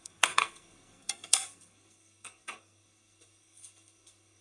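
An orange plastic lid and a ceramic bowl knocking and clattering as the bowl of chicken is covered and moved: a few sharp knocks, loudest in the first second and a half, then two softer ones about a second later.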